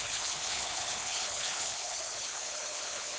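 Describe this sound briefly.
Two 1500 W vacuum motors running flat out, pulling air through two suction pads.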